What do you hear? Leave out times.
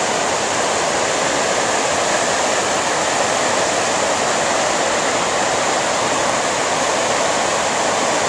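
Rapids of a rocky river rushing over boulders: a steady, even rush of water.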